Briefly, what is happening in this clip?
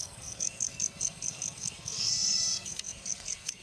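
Golden-headed cisticola singing.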